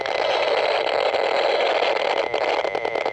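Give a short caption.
Radio-frequency meter's audio output sounding a Wi-Fi router's microwave emissions as a loud, continuous buzzing crackle with rapid fine ticking.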